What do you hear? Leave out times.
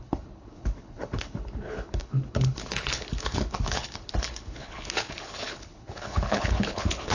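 Clear plastic wrapping crinkling and tearing as it is pulled off a cardboard card box by hand, with irregular rustles and light clicks.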